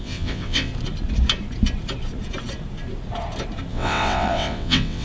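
Scattered light metallic clicks and taps of a bolt and suspension parts being handled by hand at a car's front hub, with a short cluster of sharper clicks near the end.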